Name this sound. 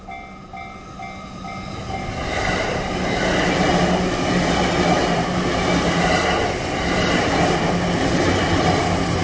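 train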